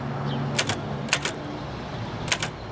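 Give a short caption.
Sample typing on a 1957 Rheinmetall KsT portable typewriter.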